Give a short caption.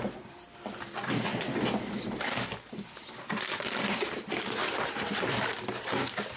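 Cardboard retail box of a computer mouse handled on a glass-topped desk: crinkling, rustling and scraping of the packaging.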